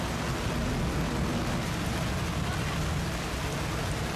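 Steady heavy rain pouring down, an even hiss with a low rumble underneath.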